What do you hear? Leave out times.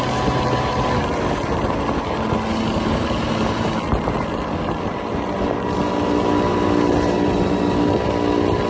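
Small scooter engine running steadily while riding, with wind buffeting the microphone.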